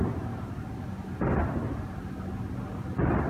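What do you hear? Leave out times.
Aerial firework shells bursting.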